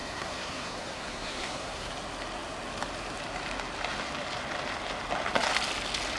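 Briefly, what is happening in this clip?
VW T5 Edition 25 van driving on a wet, puddled surface: a steady hiss of tyres on wet ground.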